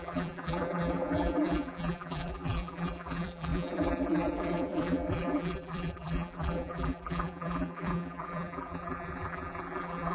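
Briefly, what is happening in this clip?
Diesel engine of an ACE 14XW pick & carry crane running steadily.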